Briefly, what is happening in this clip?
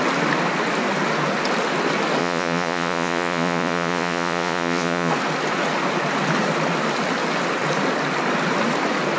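Shallow stream running over stones, a steady rushing babble of water.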